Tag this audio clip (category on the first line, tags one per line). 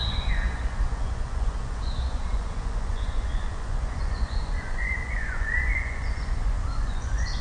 Soundscapes > Nature
natural-soundscape
soundscape
nature
raspberry-pi
meadow
alice-holt-forest
field-recording
phenological-recording